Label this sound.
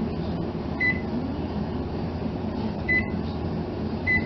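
microwave oven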